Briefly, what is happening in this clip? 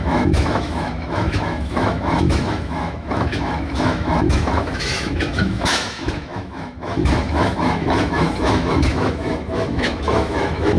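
A 50 hp Fairbanks Morse Type N horizontal stationary gas engine running. Its crank and valve gear clatter steadily.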